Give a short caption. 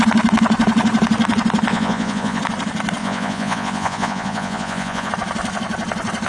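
Computerized pattern sewing machine stitching a herringbone pattern: a rapid, steady run of needle strokes over the machine's motor hum.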